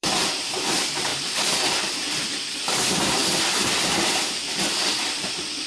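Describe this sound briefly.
Rustling and crinkling of an orange woven plastic sack being rummaged through by hand.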